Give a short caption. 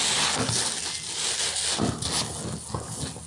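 Hands squeezing soap-soaked sponges in thick suds: wet squelching and fine crackling of foam bubbles.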